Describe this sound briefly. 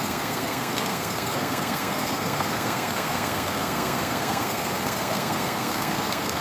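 Steady rain falling on a wet concrete street, an even hiss of drops that does not let up.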